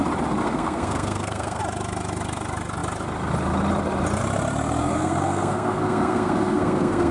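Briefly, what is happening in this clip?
Diesel tractor engines running, the engine note rising and falling several times as the throttle is opened and eased off, over a steady hiss.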